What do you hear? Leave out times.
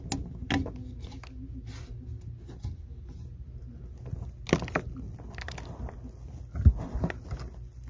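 Hands handling a new rubber raw-water pump impeller at the pump housing: scattered clicks, taps and rustles. There are a few louder knocks.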